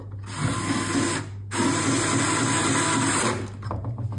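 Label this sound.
electric screwdriver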